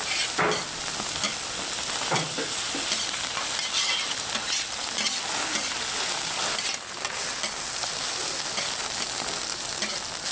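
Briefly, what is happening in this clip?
Egg patties with shredded cabbage and carrot sizzling on a flat steel griddle, with a metal spatula and tongs clicking and scraping on the steel as they are turned.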